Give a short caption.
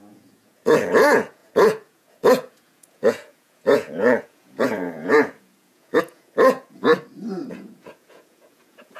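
Basset hounds playing.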